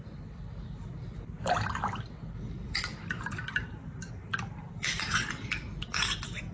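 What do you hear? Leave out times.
Kitchen utensils clinking and knocking against a bowl in a run of sharp clicks.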